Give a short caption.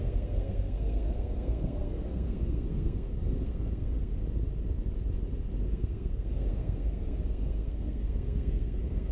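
BMW F650 GS Twin's parallel-twin engine running under way, buried in heavy wind rumble on the microphone; the engine note climbs in pitch several times as the bike accelerates.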